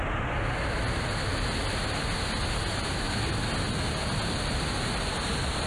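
Steady rush of a waterfall pouring off a rock wall into a pool, heard close up.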